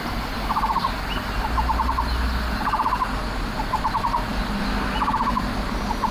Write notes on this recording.
Beside the fruit farmland, A variety of birds call, Chicken cry, stream, Traffic sound